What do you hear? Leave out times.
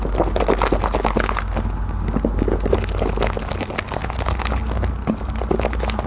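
Hands squeezing and kneading thick soap lather and a soap bar in a bucket of foam: dense fine crackling in waves that swell with each squeeze and ebb between them.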